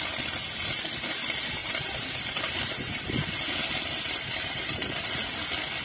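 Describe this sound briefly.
Gas cutting torch cutting through steel plate: a steady hiss throughout.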